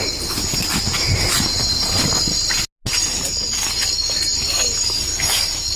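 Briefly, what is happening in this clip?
A steady high buzzing chorus of night insects in tropical rainforest, several pitches held together, with footsteps in boots brushing and crunching through leaf litter and undergrowth.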